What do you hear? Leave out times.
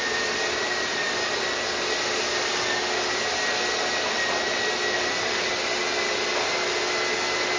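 Electric drywall sander and its shop vacuum running continuously, drawing dust from a popcorn ceiling through the hose.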